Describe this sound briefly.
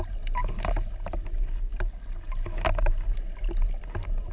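Water noise heard underwater through a GoPro's waterproof housing: a steady, muffled low rumble with many scattered sharp clicks and knocks.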